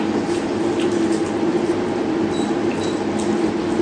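Fingers mixing and squeezing rice with curry gravy on a steel plate: soft squishing with faint scattered clicks, over a steady low hum.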